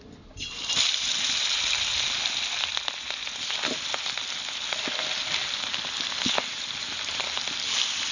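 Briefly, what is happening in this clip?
Turmeric-coated fish steaks frying in hot oil in a wok.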